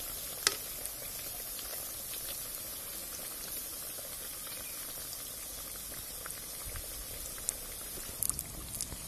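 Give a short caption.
Medu vadai deep-frying in hot oil: a steady sizzle with a few scattered sharp clicks and pops.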